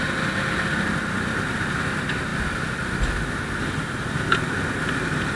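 Steady background traffic noise from vehicles waiting at the intersection, with a few faint clicks and a soft knock.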